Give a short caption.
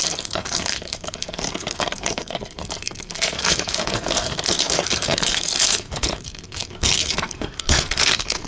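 Wrapping being torn and crumpled off DVD cases by hand.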